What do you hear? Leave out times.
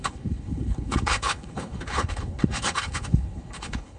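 Oil drain plug with its screen being fitted and threaded by hand back into a tractor's oil pan: irregular metal rubbing and light scraping clicks.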